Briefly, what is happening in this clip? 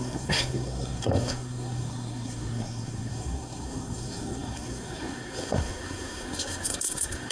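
A metal spoon clinking and scraping in a wooden bowl, with scattered knocks of tableware set down on a wooden table.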